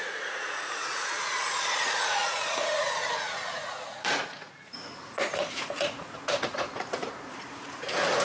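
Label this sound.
circular saw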